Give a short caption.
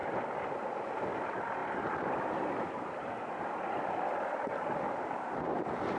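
Diesel-hauled train heard in the distance, a steady rumble slowly fading as it moves away down the line.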